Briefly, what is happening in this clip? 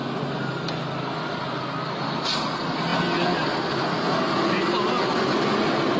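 Road and engine noise inside a car moving slowly in traffic, with faint voices in the cabin and a few sharp ticks.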